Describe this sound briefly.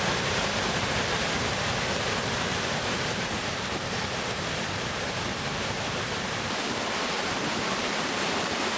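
Waterfalls swollen with spring snowmelt, a loud, steady rush of falling and churning water.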